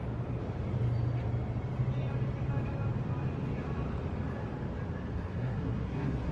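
A steady low hum under a loud, even wash of noise, with voices mixed in.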